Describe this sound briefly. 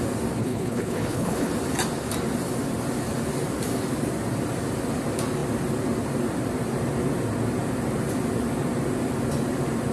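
Steady rushing noise of a large round Mongolian-barbecue griddle, with noodles and vegetables sizzling on the hot iron, and a few scattered sharp clicks as the long wooden cooking sticks strike the griddle.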